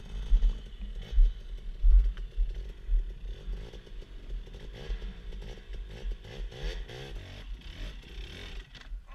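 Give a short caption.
Dirt bike engine running and revving in irregular bursts as a rider climbs a rocky slope, with a steady low rumble underneath.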